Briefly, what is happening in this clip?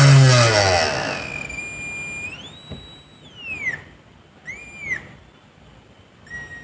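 Home-made single-coil brushless DC motor humming as it runs.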